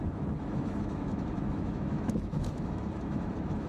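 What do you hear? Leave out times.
Car cabin noise while driving: engine and tyre noise on the road.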